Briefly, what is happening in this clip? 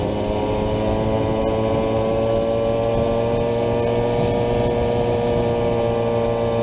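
Vintage 50cc two-stroke moped engine running under way, heard from the rider's own machine.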